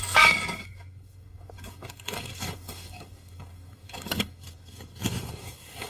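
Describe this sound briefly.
Scraping and knocking handling sounds.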